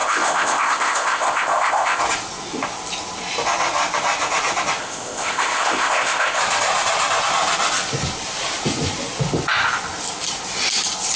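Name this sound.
pastel pencil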